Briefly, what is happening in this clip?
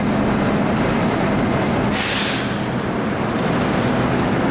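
An 81-765.2 metro train standing at the platform with its doors open, its onboard equipment giving a steady hum.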